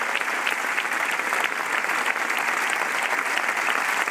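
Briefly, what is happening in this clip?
Crowd applauding, a dense, steady patter of many hands clapping.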